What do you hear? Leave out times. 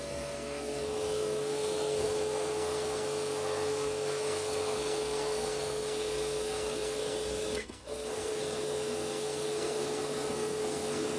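Electric pressure washer running with a steady motor hum and spray hiss.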